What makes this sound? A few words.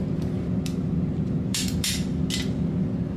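cosmetic bottles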